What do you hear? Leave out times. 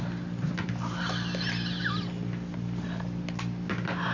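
Scattered light clicks and small taps from jewelry and its packaging being handled.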